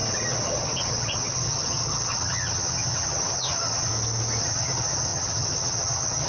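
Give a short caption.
Constant high-pitched insect chorus.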